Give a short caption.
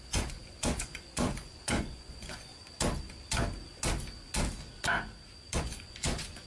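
A large knife chopping through a red-fleshed root onto a wooden chopping board.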